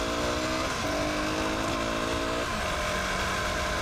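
Mondial SMX 125i supermoto's 125 cc single-cylinder engine accelerating: its pitch rises, drops at an upshift about a second in, rises again, and drops at a second upshift past halfway before running steadier.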